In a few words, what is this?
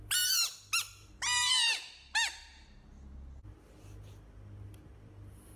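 squeak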